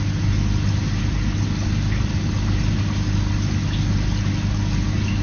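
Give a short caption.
Aquarium pump or filter running with a steady low hum, with faint water movement over it.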